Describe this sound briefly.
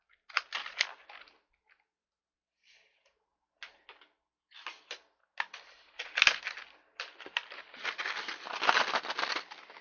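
Paper and plastic packaging rustling and crinkling as it is handled, with scattered clicks and taps of small metal screws and chair parts.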